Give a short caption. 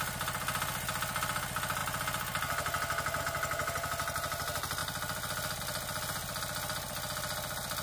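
Tractor engine running steadily while plowing, with a rapid, regular knock.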